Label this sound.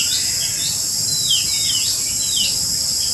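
rooster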